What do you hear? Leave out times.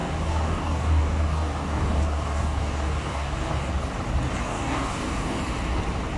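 A city minibus engine running as the bus pulls up to the stop and idles there.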